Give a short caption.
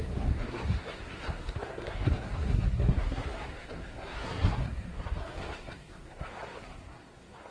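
Wind buffeting the microphone in uneven low gusts, with water sloshing and splashing around legs wading through shallow water.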